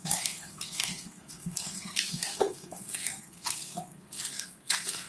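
Rubber-gloved hands squeezing and stirring wet kimchi seasoning paste of chili powder and grated carrot in a metal pot: a run of short, irregular wet mixing strokes.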